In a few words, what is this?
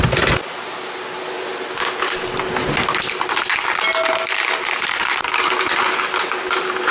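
plastic packaging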